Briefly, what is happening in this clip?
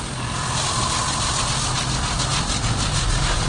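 Water from a garden hose spraying and splashing onto a wet carpet and tiled floor, a steady hiss over a low, even hum.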